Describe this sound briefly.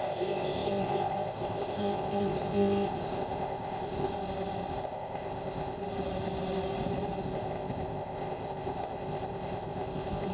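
DJI Phantom quadcopter's electric motors and propellers buzzing steadily in flight, heard close up from the camera mounted on the drone.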